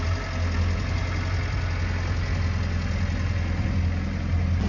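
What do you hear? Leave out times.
Diesel engine of a Komatsu D20 bulldozer running steadily with a deep, continuous hum, its note shifting slightly a few times as the load changes.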